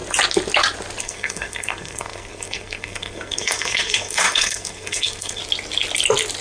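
Eggs frying in oil in a nonstick pan: scattered small crackles and pops of spattering oil, with a wooden spatula scraping and pushing the eggs, and a sharper click about four seconds in.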